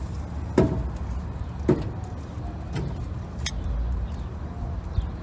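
Metal tongs clicking against a charcoal grill's metal mesh grate and a metal baking pan as grilled chicken wings are lifted across. There are about five sharp clicks, roughly a second apart, over a steady low rumble.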